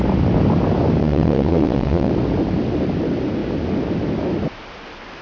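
Loud, steady rushing noise with a deep rumble underneath. Near the end it drops abruptly to a quieter, thinner hiss.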